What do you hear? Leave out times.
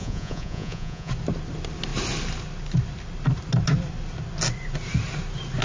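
Scattered clicks and knocks of hard plastic as a Renault Clio 1 door trim panel is handled and pressed into place on the door.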